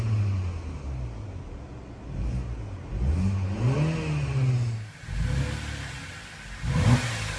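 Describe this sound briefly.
Car engine being revved in a series of throttle blips.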